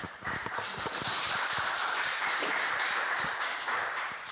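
Audience applauding: many hands clapping together, building up quickly and fading out near the end.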